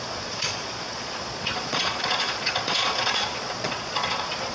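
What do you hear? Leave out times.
Irregular sharp metallic clicks and ticks from a metal playground apparatus being worked by a child.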